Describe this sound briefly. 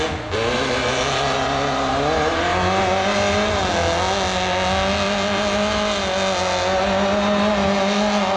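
Off-road vehicle's engine held at high revs under load as it climbs a steep dirt hill, with its pitch wavering slightly as the throttle and traction change.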